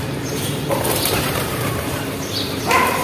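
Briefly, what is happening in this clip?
Rock pigeons feeding.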